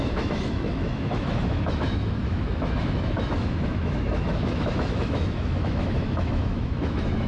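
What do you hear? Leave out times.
GO Transit bilevel commuter coaches passing close by at speed: a loud, steady rolling of steel wheels on rail with a rhythmic clickety-clack of wheels over rail joints.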